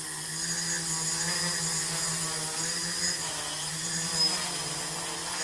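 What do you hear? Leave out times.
A tricopter's three brushless 2216 900 kV motors with 8x4.5 carbon-fibre propellers buzzing in flight, the pitch wavering up and down with throttle changes.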